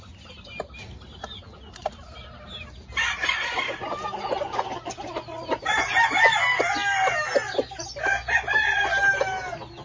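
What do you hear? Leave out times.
Gamefowl roosters crowing again and again, one long crow after another, with clucking and short ticks in between.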